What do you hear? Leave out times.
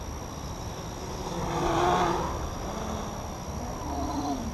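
Brushless motors and propellers of a Raven 310 quadcopter (Sunnysky X2212 1400kv motors) whirring in flight, heard from the onboard camera with a low wind rumble on the microphone.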